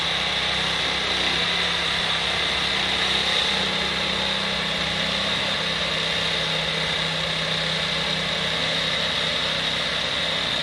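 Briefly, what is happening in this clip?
Diesel engine of a 1999 Kenworth truck idling steadily while it drives the hydraulics of a truck-mounted Hiab knuckle-boom crane being operated.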